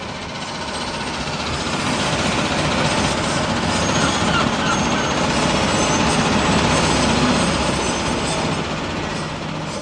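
Vehicle noise, a broad rumble that swells over several seconds and eases off near the end.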